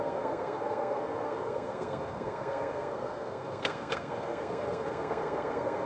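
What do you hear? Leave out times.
Approaching Norfolk Southern diesel freight locomotive, a steady drone with several held tones.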